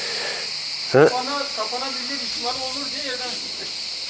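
Cicadas buzzing as a steady high-pitched hiss, with a short loud spoken word about a second in and quiet talk after it.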